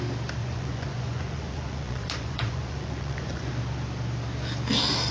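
A few light clicks and taps from fingers handling a touchscreen tablet, over a faint steady low hum. A brief soft rush of noise comes about four and a half seconds in.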